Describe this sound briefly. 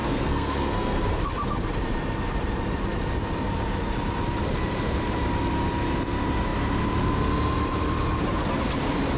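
Onboard sound of a Sodi GT5R kart's 270 cc, 9 hp four-stroke engine under full throttle.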